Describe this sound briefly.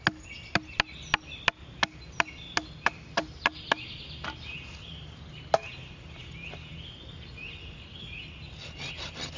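Machete chopping notches into a peeled wooden pole resting on a log.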